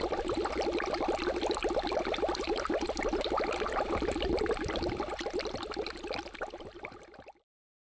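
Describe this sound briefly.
Twin-bubble plastic fermentation airlock on a fermenter bucket lid bubbling fast, a dense run of small gurgles and pops as carbon dioxide pushes through the water in it: a sign of vigorous active fermentation.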